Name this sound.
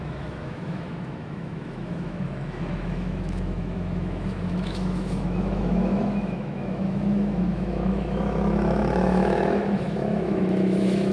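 motor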